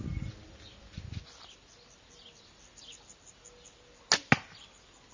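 A shot from a 50-pound recurve bow with plastic limbs: a sharp snap as the string is released, and about a fifth of a second later a second sharp hit as the arrow strikes a dense target of layered carpet and foam.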